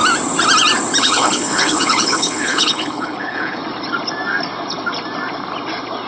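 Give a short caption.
Birds chirping over a steady high-pitched whine.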